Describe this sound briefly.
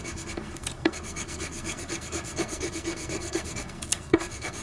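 Colored pencil shading on drawing paper: a steady, rapid scratching of quick back-and-forth strokes, with a few sharper clicks here and there.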